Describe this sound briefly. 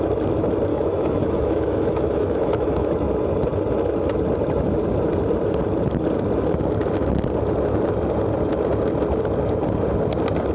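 Steady rush of wind and road noise on the handlebar-mounted camera of a road bike riding at about 30 mph, with a few light clicks scattered through it.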